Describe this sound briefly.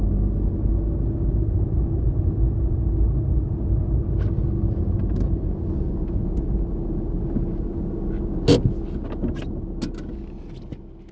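Fiat Punto running on methane, heard from inside the cabin while driving on a snowy road: the engine runs steadily under a low road and tyre rumble.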